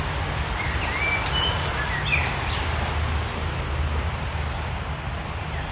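Several short bird chirps over a steady outdoor background hiss with a low rumble, and a small click just after the start.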